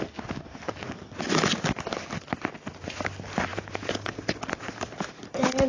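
Irregular knocks, clicks and rustling from a handheld phone being carried and moved about. A faint steady hum runs through the middle.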